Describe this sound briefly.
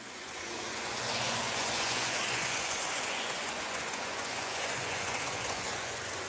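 Lionel O-gauge model train running on three-rail track.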